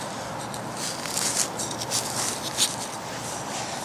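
A plug of grassy soil being cut in half with a digging knife and broken apart by hand, heard as a run of short scrapes and rustles between about one and three seconds in, over a steady background rush.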